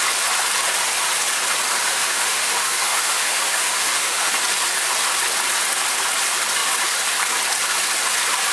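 Steady rush of water in a koi holding tank, an even hiss that does not change.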